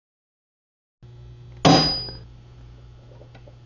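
One sharp hammer tap on a pointed punch held against the snowmobile's metal tunnel, about two seconds in, with a short high metallic ring after it. The tap punches a centre mark for a drill hole.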